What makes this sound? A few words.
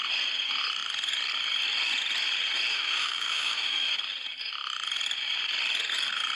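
frogs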